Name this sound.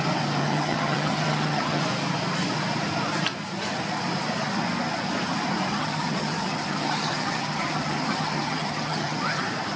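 vehicle engine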